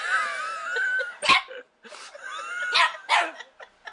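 Small white terrier barking: a drawn-out, wavering whine-like bark first, then about four short sharp barks.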